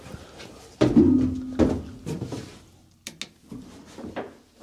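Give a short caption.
Knocks and bumps of a person moving about in the back of a Land Rover Defender camper body.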